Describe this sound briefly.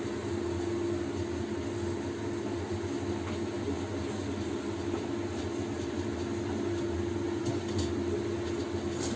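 Steady mechanical hum of a running motor, holding one constant tone over a low rumble.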